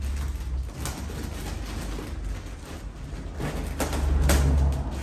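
Rustling and crinkling of a plastic flower sleeve, with a few soft knocks as potted poinsettias are handled on a tile floor. The loudest crackles come about four seconds in.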